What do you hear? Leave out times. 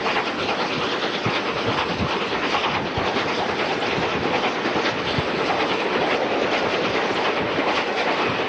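South Australian Railways 520-class streamlined 4-8-4 steam locomotive running at speed with its carriages, heard from a vehicle pacing it alongside: a loud, unbroken rush of running noise.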